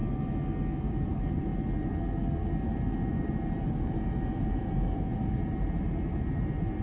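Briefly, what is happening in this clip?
Jet engines of an Airbus A321 heard from inside the cabin, a steady low rumble with whining tones, as the airliner taxis onto the runway.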